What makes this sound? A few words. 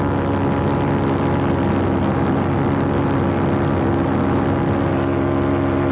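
paramotor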